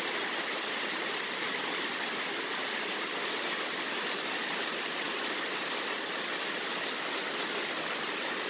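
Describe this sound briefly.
Water rushing steadily over a low spillway weir, a constant even roar with no break.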